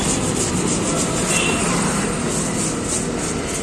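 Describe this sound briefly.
Brush scrubbing the petrol-wet stator windings of an e-rickshaw motor, a steady rough rubbing, to clean off rust left by water that got into the motor.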